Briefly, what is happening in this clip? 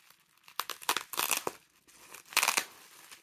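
Bubble wrap crinkling and rustling as it is unwrapped by hand from a bundle of small ink sample vials.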